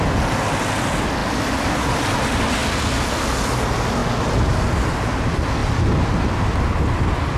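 Cars driving past on the road, a steady hiss of tyres that swells about one and a half to three and a half seconds in, with wind rumbling on the microphone.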